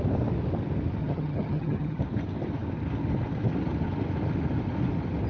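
Motorcycle being ridden along a road: steady engine and road noise, with wind rushing over the microphone.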